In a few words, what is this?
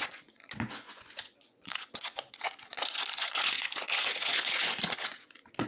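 card pack wrapper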